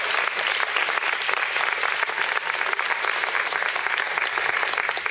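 Audience applauding: dense, sustained clapping that dies away near the end.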